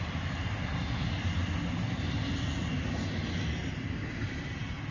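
Double-stack container cars of an FEC intermodal freight train rolling past: a steady, very smooth rumble of steel wheels on rail, with no regular clicks.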